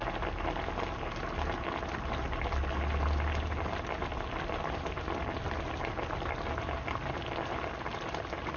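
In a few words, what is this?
frying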